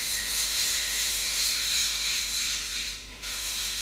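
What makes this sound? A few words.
keyboard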